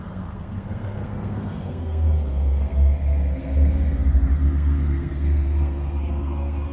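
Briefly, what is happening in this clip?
Road traffic on wet pavement.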